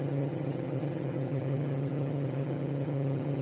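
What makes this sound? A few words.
aircraft engine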